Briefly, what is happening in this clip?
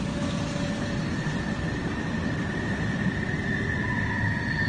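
BNSF freight train rolling by.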